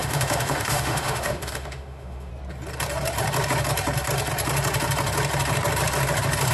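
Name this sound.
sewing machine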